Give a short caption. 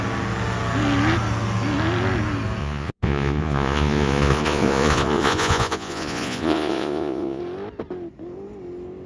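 Sand rail drag cars running at full throttle down a sand drag strip, the engine note climbing in pitch and dropping back at each gear change.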